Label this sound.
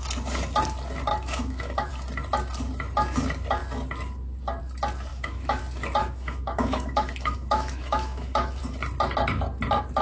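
stirring pot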